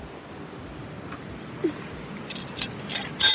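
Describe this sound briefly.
Scattered clinks and knocks of objects being handled.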